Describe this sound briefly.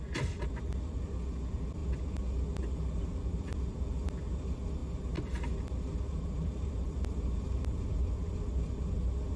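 Pistol shots over a low, steady rumble.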